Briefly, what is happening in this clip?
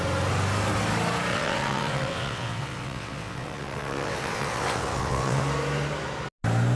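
An early air-cooled Porsche 911 flat-six accelerating away, its engine pitch climbing and stepping up through the gears.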